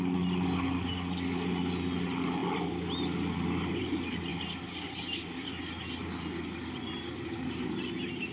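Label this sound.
engine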